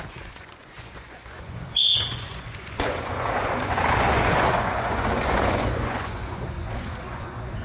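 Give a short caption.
Downhill mountain bike riding on a dirt race track: tyres skidding and crunching over dirt and the bike rattling over bumps, with spectators shouting. Three loud, shrill whistle blasts cut through.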